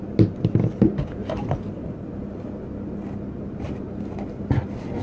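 Plastic skincare tubes being handled and lifted out of a cardboard box: two sharp clacks about half a second and a second in, then lighter taps and rustles, with a couple more soft knocks near the end.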